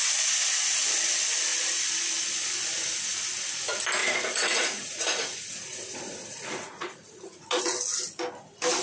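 Hot oil tempering of mustard seeds, red chillies, curry leaves and asafoetida sizzling as it is poured onto coconut chutney, fading away over about four seconds. After that, clinks of utensils and a spatula scraping on a frying pan.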